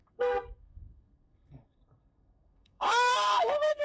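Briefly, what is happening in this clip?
A man laughing loudly.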